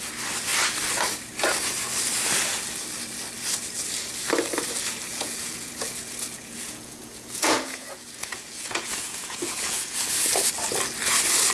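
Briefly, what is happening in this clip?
PUL fabric and a zipper being handled at a sewing machine: rustling and crinkling with scattered clicks and knocks.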